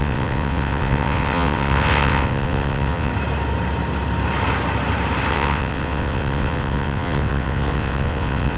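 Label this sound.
truck engine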